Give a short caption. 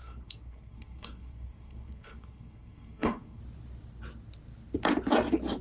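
Pen and handling noise close to the microphone.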